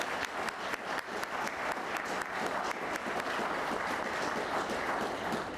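Audience applauding: a room full of people clapping steadily, which dies away near the end.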